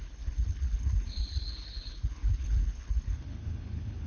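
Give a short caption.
Insects buzzing in one steady, high-pitched drone.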